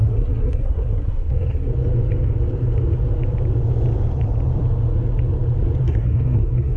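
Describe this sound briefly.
Wind buffeting the microphone of a handlebar-mounted camera on a moving bicycle: a loud, steady low rumble mixed with tyre hum on the road surface, broken by occasional small clicks and rattles from bumps.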